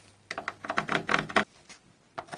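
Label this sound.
pencil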